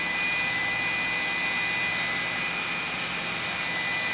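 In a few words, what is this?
background noise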